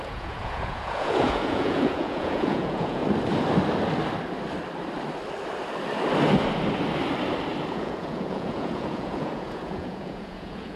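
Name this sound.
ocean waves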